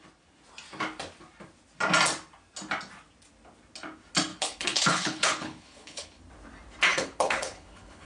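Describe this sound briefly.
Irregular knocks, clatters and scraping of wooden IKEA Hemnes drawer parts and their metal runners being handled and fitted together.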